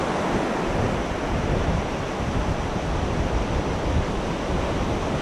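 Surf washing onto a sandy beach, a steady rush of breaking waves, with wind buffeting the microphone in low gusty rumbles.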